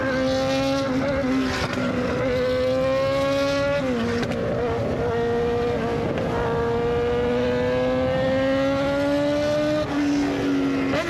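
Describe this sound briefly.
Yamaha XJ6's inline-four engine and exhaust, heard from the rider's seat while riding.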